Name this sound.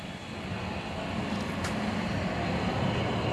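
vehicle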